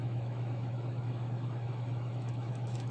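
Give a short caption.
Kitchen knife chopping onion on a wooden cutting board.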